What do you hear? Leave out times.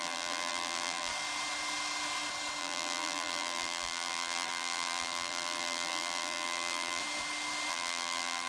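CNC milling machine's spindle running at about 17,000 rpm with a 2 mm solid-carbide end mill cutting white plastic.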